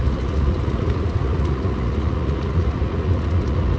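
Raw rice grains sizzling steadily as they toast in a wok, with no stirring.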